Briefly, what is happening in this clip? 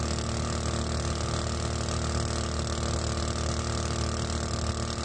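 Small 224cc single-cylinder gas engine driving a 7-inch two-blade prop on a flat-bottom jon boat, running at a steady throttle with no change in speed.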